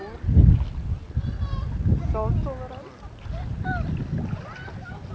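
Wind buffeting the microphone in uneven gusts, loudest about half a second in, with faint, distant voices in the background.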